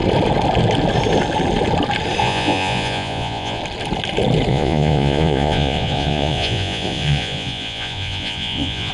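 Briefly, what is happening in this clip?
Scuba diver breathing through a regulator, heard underwater through a GoPro housing.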